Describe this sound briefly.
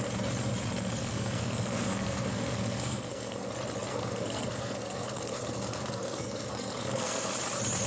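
A supercharged, alcohol-burning 540 cubic inch drag boat engine idling steadily while it is being tuned.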